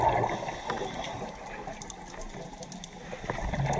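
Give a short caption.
Scuba diver breathing underwater through a regulator.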